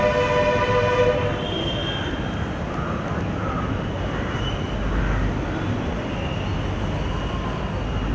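A horn sounds once, a steady multi-tone blast lasting about a second and a half, over a steady low background rumble.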